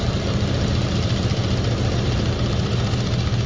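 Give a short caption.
Vibratory pile hammer on a crane hook running steadily while driving a steel H-beam pile into the ground: a loud, unbroken low hum.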